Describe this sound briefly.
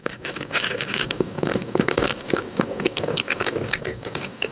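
Close-up chewing of raw cucumber: irregular wet crunching and crackling bites.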